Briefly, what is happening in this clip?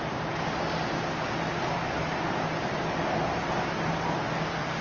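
Steady wash of rain and traffic on wet streets, with a constant low hum underneath.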